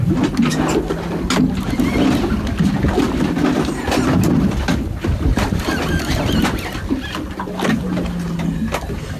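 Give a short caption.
Conventional fishing reel being cranked, with scattered clicks and knocks over a steady low hum.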